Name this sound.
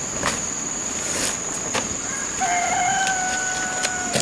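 rooster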